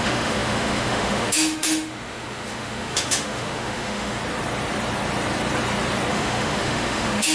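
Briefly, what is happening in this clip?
Torque wrench clicking on the head bolts of a Ford 460 big-block as each bolt reaches its set torque of 140.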